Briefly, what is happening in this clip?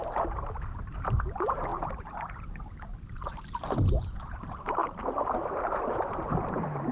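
Paddles working a small boat through river water.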